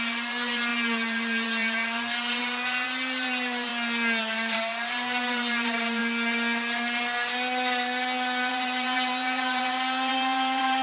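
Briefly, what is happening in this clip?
Oscillating cast saw running steadily with a whine as its blade cuts through a leg cast; the pitch sags a little now and then as the blade bears down into the cast.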